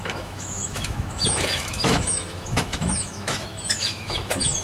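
Small birds chirping in short, high calls, some falling in pitch, with a few scattered clicks and knocks.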